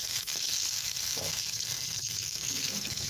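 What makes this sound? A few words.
frying food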